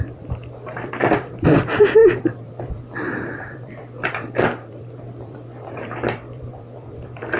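A swivel seat with a cat riding on it, being spun: irregular knocks and rattles, with a sharp knock about one and a half seconds in and a brief squeak a little later.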